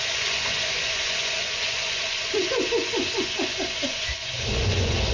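Hot oil hissing and sizzling in a smoking-hot wok with no food in it yet. About two and a half seconds in comes a quick run of short falling squeaks, and near the end a low fan rumble starts as the range hood is switched on.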